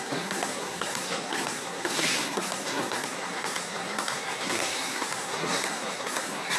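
Galaxo PRO780LB crash-lock-bottom carton folder-gluer running: a steady mechanical rumble and hiss with a rapid, irregular series of sharp clicks, several a second, as foil carton blanks are carried through its belts and rollers.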